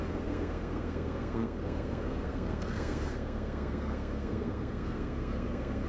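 BMW R1200GS LC boxer-twin motorcycle engine running steadily at cruising speed, with wind and road noise.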